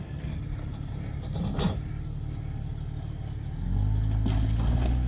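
Off-road vehicle's engine running low and steady, with a short knock about one and a half seconds in. About three and a half seconds in, the engine note rises and gets louder as it accelerates.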